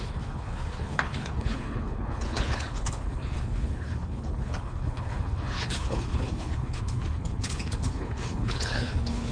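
Scattered scrapes and knocks of a person climbing down through a narrow concrete and rusted-steel shaft, over a steady low rumble.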